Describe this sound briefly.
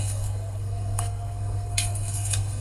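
Steel spoon scraping and clinking against a small steel cup and the rim of a steel pot while scooping out tamarind pulp: about six sharp clinks over a steady low hum.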